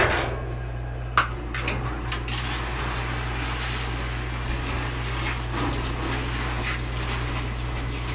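A sharp knock and clatter against a stainless steel dog-bathing tub, with a few smaller knocks a second or two later, then water from a hose spraying and splashing over a lathered dog, rinsing off the shampoo. A steady low hum runs underneath.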